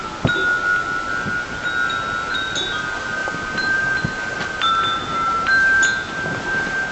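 Chimes ringing: several overlapping, held tones, with new strikes every second or so and a few soft knocks among them.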